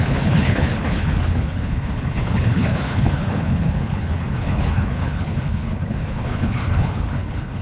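Intermodal freight train rolling past at track speed: a steady rumble of steel wheels on rail, with a few faint clanks in the second half.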